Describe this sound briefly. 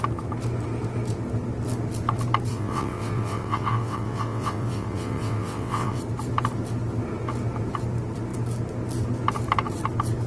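Wolfman WR1-OC safety razor with a Polsilver Super Iridium blade scraping through lathered mustache stubble on the upper lip: many short, quiet, scratchy rasps in quick succession.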